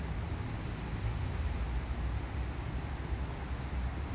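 Steady low rumble with a hiss, typical of background vehicle noise.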